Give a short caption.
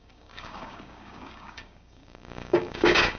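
Intermittent knocks and thumps of kitchen work at a large steaming pot of soy milk, with liquid being poured and sloshed.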